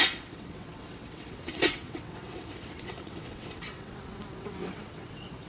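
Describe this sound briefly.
A few brief rustles and knocks from someone pushing through brush and working low at a wire fence.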